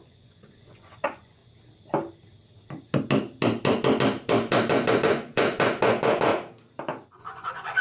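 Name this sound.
hacksaw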